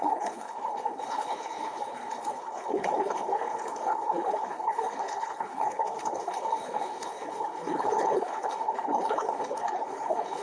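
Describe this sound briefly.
Muffled underwater sound through the camera housing: a scuba diver's regulator breathing.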